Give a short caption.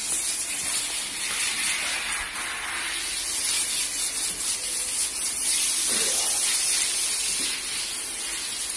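Water from a hose spraying onto a horse being washed down.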